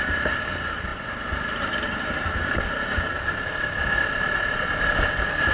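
Yamaha WR125R's single-cylinder engine running quietly as the motorcycle rides over a cobblestone road, with a light knock about half a second in and another about two and a half seconds in.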